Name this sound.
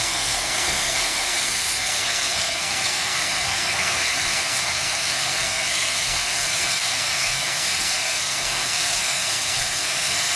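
steam locomotive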